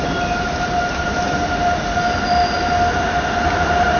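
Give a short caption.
Electric freight trains passing.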